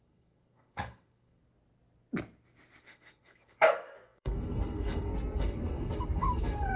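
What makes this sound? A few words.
dog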